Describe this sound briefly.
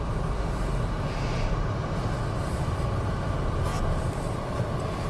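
MG Astor SUV driven hard on a race track, heard from inside the cabin: steady engine and road rumble.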